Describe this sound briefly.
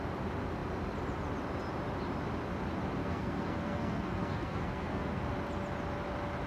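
Steady noise of distant road traffic.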